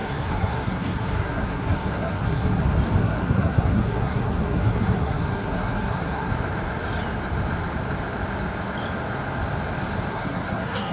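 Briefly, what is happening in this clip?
Engines of paving equipment at work, an asphalt distributor truck and a tractor laying paving fabric, as a steady low drone.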